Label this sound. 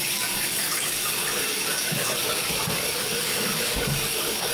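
faucet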